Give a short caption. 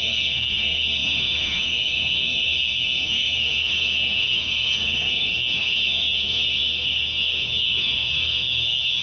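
Automatic coffee machine making a drink into a paper cup, with a steady high-pitched whine throughout.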